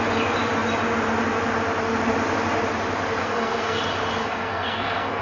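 EMD GT38ACL diesel-electric locomotive approaching at the head of a passenger train, its engine a steady drone over the train's running noise.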